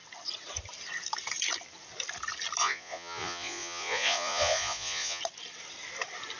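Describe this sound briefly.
Hands squelching and crumbling wet sand-cement mud in a plastic tub of water, with irregular splashes, drips and gritty crackles.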